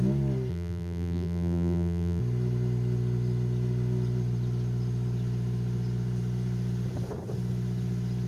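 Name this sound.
car exhaust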